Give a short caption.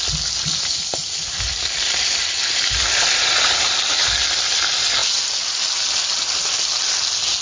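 Pieces of pangas fish sizzling in hot mustard oil in a kadai, with a metal spatula knocking and scraping now and then as the pieces are turned.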